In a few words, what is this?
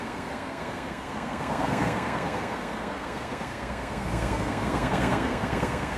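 passing train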